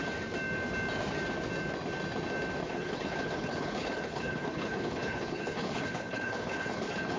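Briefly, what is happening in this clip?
Freight cars of a CN mixed freight train rolling past close by: a steady rumble with the clickety-clack of wheels over rail joints. A steady high-pitched tone runs throughout.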